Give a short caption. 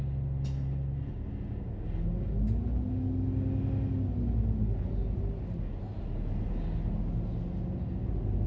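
A bus engine and drivetrain heard from inside the cabin: a steady low rumble with a whine that rises and falls several times as the bus speeds up and slows.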